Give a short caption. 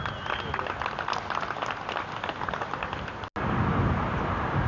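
Outdoor field ambience: a steady low rumble like wind on the microphone, with faint murmur of distant voices.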